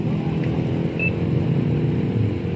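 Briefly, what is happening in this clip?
Many motorcycle engines idling and revving together at a level crossing.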